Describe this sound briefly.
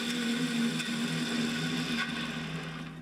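A Charnwood B350 14-inch bandsaw runs freely with no wood in the blade, a steady machine hum.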